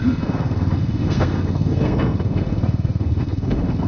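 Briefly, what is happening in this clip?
Motorcycle engine running steadily at cruising speed, heard from the rider's seat with heavy wind rumble on the microphone.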